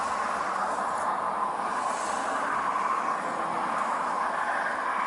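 Steady, even hum and hiss of a vehicle engine idling, with a faint steady tone running through it.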